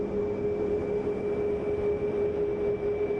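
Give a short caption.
Boeing 737-8 MAX's CFM LEAP-1B turbofan engines running at low power as the airliner taxis past.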